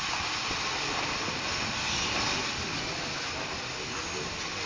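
Steady, even hum and hiss of factory-floor machinery.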